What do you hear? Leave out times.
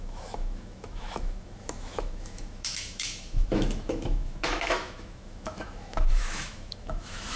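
Cardboard boxes being handled, with scattered knocks and slides.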